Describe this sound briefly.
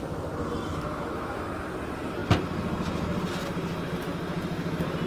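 Busy street food stall ambience.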